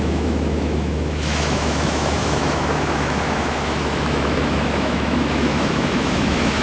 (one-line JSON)
{"title": "達仁鄉南田村, Taitung County - Sound of the waves", "date": "2014-09-05 14:43:00", "description": "Sound of the waves, The weather is very hot\nZoom H2n MS +XY", "latitude": "22.26", "longitude": "120.89", "altitude": "5", "timezone": "Asia/Taipei"}